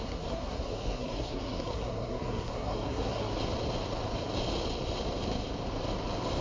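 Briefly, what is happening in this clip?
2006 Suzuki DR650SE's single-cylinder four-stroke engine running steadily at cruising speed, with wind rushing over the helmet-mounted camera's microphone.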